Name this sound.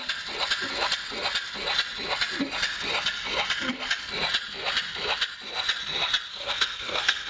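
air engine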